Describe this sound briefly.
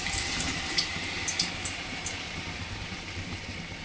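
Urad dal vadas deep-frying in hot oil.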